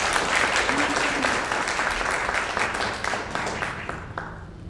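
Congregation applauding, the clapping thinning out and dying away about four seconds in.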